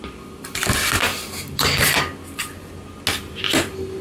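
Tarot cards being handled on a table: a handful of faint, short rustles and taps, the sharpest one near the end.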